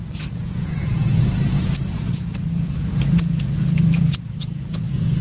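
A motor vehicle's engine running steadily with a low hum, with scattered short high-pitched ticks over it.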